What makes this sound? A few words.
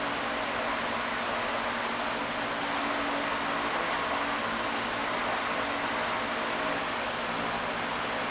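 milling machine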